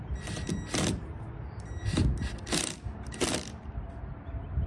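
Power drill driving screws into wood, running in short bursts with a motor whine.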